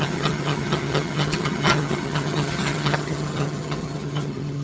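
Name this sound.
gearbox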